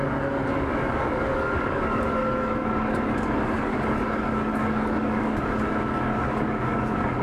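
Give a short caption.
Onboard running sound of a Seibu 2000-series electric train: steady rumble of wheels on rail, with the traction motors and gears whining in several thin tones. Their pitch sinks slowly as the train slows.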